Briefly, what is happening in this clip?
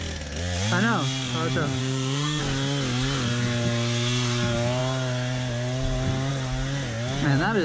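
Gas chainsaw cutting through fallen logs in four long passes, its pitch held steady under load and falling back to idle between cuts.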